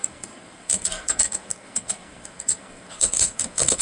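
Typing on a computer keyboard: short bursts of key clicks, a small cluster about a second in and a quicker run of keystrokes near the end.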